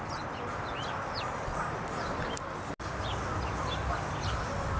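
Many birds calling in short, quick chirps, several a second, over a loud, steady outdoor din. The sound breaks off for an instant about three seconds in.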